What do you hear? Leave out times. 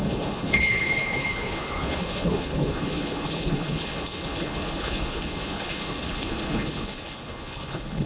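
Heavy rain falling on wet pavement.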